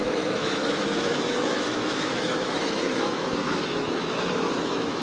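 A field of super late model stock cars running at race speed on a short oval, their V8 engines blending into one steady drone.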